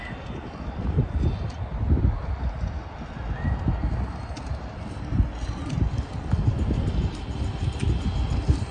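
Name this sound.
wind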